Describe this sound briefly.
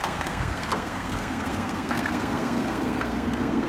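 A bunch of racing bicycles passing close on tarmac, with spectators' voices.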